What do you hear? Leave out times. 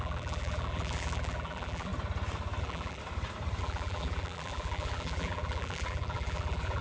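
Tractor diesel engine running steadily as it pulls a sugarcane harvesting attachment through the cane.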